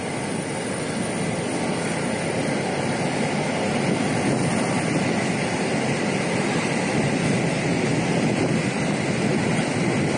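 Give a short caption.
Freight train of loaded double-deck car-carrier wagons rolling past on the rails, a steady dense rumble and rattle of wheels and wagons.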